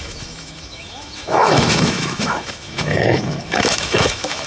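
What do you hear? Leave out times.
Several grey wolves moving about on dry leaf litter.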